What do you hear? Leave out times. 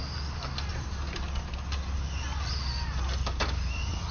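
Electric radio-controlled car motor whining, its pitch rising and falling with the throttle, over a steady low rumble, with a few sharp clicks.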